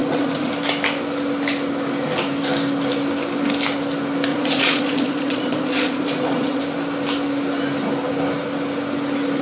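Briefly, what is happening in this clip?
A paper sachet of yeast being handled, torn open and shaken out, giving scattered crinkles and sharp paper crackles. A steady low hum runs underneath.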